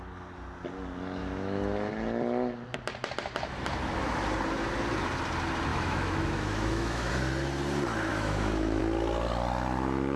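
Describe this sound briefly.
Volkswagen Golf Mk7 GTI/R exhausts under hard acceleration.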